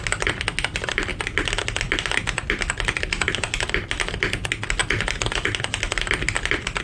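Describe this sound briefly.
Continuous typing on a Nuxros RE65 prototype mechanical keyboard with Cherry MX Hyperglide Brown tactile switches on an FR4 plate, DCS-profile keycaps and foam in the case: a dense stream of key clicks, with a few brief pauses.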